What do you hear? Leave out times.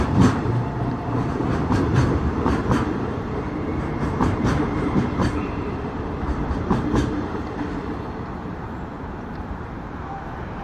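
Freight train's container wagons rolling past, wheels clicking irregularly over rail joints over a steady rumble.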